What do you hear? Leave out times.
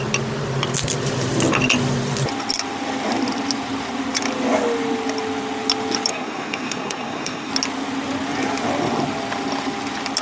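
Small metal objects clinking and clicking.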